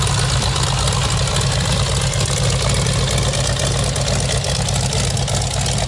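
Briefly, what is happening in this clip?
Boeing Stearman biplane's radial engine running at low power as the aircraft taxis, a steady engine sound with the propeller turning.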